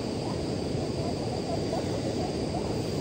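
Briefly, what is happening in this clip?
Insects trilling in a steady high tone over a low, even rushing background.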